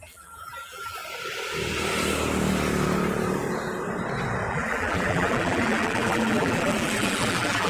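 An engine grows louder over about two seconds, then keeps running steadily and loudly.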